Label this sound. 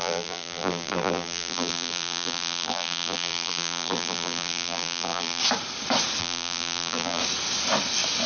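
chopping and frying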